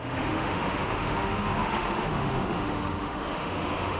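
Steady road traffic noise from passing motor vehicles.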